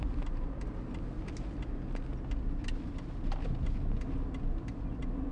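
Car interior during a left turn: steady low engine and road rumble, with the turn signal ticking about twice a second.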